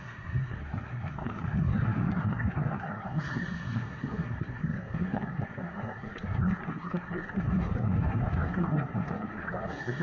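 Underwater sound on a coral reef: a muffled watery hiss with low rumbling surges, the longest starting about a second in and again about seven seconds in, and many small scattered clicks.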